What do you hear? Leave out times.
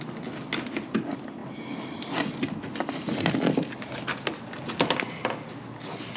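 Irregular clicks, knocks and light metallic rattles of hand tools and small hardware being handled while fitting parts, with a few sharper knocks.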